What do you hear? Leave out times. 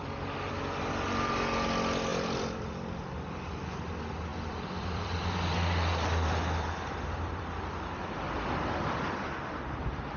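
Road traffic on a multi-lane highway.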